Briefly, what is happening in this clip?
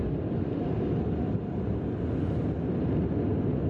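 Loud, steady noise of an automatic car wash heard from inside a truck cab, with water spray and machinery blending into one even sound, while water leaks into the rear passenger-side cab.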